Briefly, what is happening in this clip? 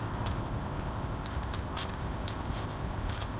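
Serrated knife blade scraping soil off the stem of a wild porcini (penny bun) mushroom: short, irregular crisp scraping strokes.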